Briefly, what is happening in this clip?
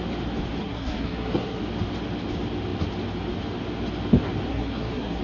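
Steady low background rumble.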